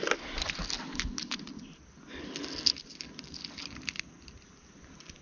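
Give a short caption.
Small clicks, rattles and rustles of a fishing lure and hook being handled, a hook being fitted to the lure.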